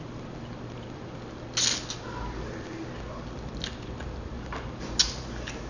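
Eating sounds from a person slurping up spaghetti and chewing it with meat sauce, with short wet smacks and clicks, the strongest about two seconds in and another about five seconds in, over a low steady hum.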